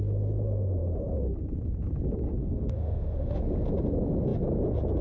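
Jeep Wrangler JK driving over soft desert sand: a steady low engine and drivetrain rumble, mixed with wind buffeting the exterior-mounted camera's microphone.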